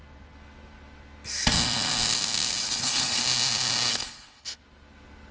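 MAG (MIG) welding arc from a Sherman DigiMIG 200 welder, crackling and sizzling with spatter for about three seconds as a short bead is laid, then cutting off. A steady low hum sits underneath.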